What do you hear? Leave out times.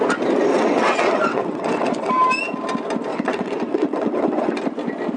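Engine of a small Simplex narrow-gauge locomotive running with a fast, even clatter while the locomotive drives along the track, heard close up from the driver's seat.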